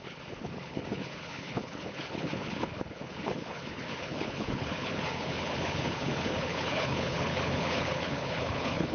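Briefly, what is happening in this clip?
A Deutz-Fahr 1102 combine harvester and a Leyland 255 tractor running steadily side by side while the combine harvests barley and unloads grain into the tractor's trailer.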